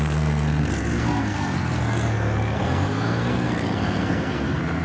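Off-road buggy engines driving past on a dirt road, the engine note rising and falling several times as they rev, over a steady lower engine drone.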